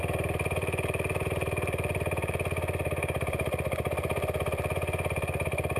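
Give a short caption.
Dirt bike engine running steadily, heard close up from a camera mounted on the bike.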